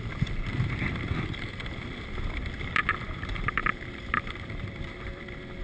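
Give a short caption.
Skis and ski poles clacking on packed snow as skiers shuffle forward: a few sharp, irregularly spaced clicks over a steady low rumble.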